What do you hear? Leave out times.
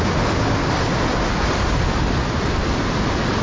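Steady rush of sea surf washing over rocks, mixed with wind rumbling on the microphone.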